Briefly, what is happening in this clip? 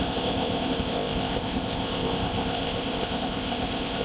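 Steady rush of airflow in a glider's cockpit during gliding flight, air streaming over the canopy and fuselage, with a low rumble underneath.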